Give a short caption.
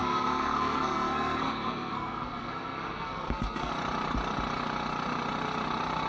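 Go-kart engine running under way, its pitch slowly rising and falling with the throttle, with a few short knocks mixed in.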